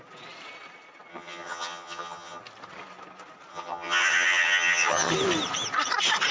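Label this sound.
human snort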